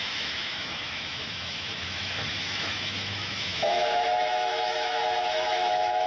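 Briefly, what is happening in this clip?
Steam locomotive 3801 hissing hard as steam blows from its cylinder drain cocks while it pulls away.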